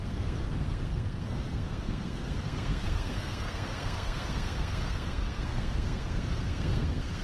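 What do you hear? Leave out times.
Rough surf breaking and rolling, a steady rushing hiss that swells and eases, with wind buffeting the microphone as a constant low rumble.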